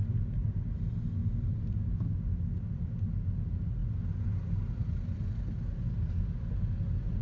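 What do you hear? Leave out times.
Steady low rumble of a car's engine and tyres heard from inside the cabin while driving.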